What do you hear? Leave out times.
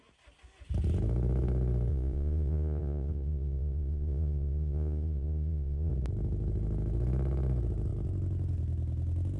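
Heavily modified Subaru WRX STI's turbocharged flat-four engine, which has a blown head gasket.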